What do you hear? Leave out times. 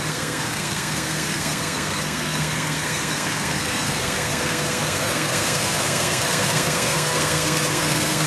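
Steady machinery noise of a running plastic strand pelletizing production line: a dense, constant hiss with a low hum underneath.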